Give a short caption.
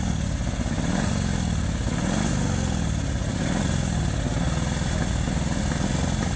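Vintage single-seat racing car's exposed engine running at idle, its pitch rising and falling with light throttle blips.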